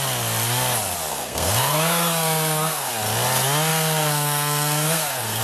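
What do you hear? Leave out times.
Gas chainsaw cutting into a large pine trunk. The engine pitch rises and falls repeatedly as it revs and bogs under load, in two spells of cutting with a steadier running stretch between them.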